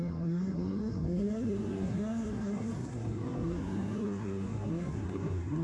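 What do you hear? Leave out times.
Turbocharged Arctic Cat Alpha snowmobile's two-stroke engine under way on a rough trail, its revs rising and falling constantly with the throttle.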